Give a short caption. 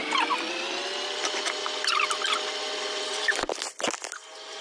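Chewing and mouth sounds of someone eating rice by hand: small wet clicks and crackles in short clusters.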